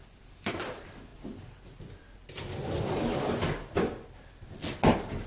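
A large cardboard shipping box being handled and opened: sharp knocks and thumps on the cardboard, with a stretch of scraping and rustling about halfway and two loud knocks near the end.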